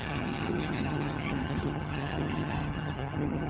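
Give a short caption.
Diesel locomotives rumbling past at close range, with wheels rattling over the rail.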